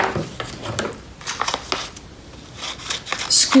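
Sheets of paper handled with light rustles and a few small clicks, then small craft scissors snipping through paper near the end.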